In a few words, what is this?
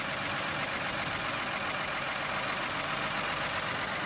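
tractor engine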